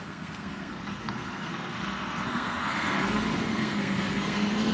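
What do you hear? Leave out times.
ET22 electric freight locomotive and its train rolling through the station.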